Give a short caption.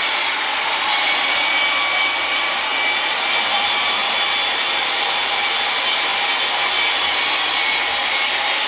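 Handheld electric polisher spinning a 50-grit diamond disc against a steel plate to grind its surface flat: a steady motor whine over the hiss of the disc rubbing on the metal.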